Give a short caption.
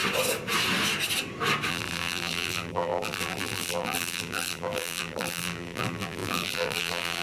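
A hand scraper scraping blistered paint off the steel lid of a 55-gallon drum in quick, repeated rasping strokes.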